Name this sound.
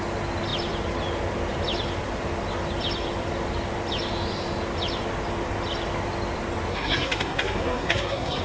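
bird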